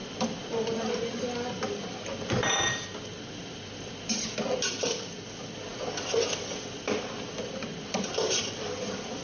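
A utensil stirring and scraping chicken, cabbage and carrots in a pan, with the food sizzling as it fries in soy sauce. A louder metallic clink rings out about two and a half seconds in, and short scrapes recur throughout.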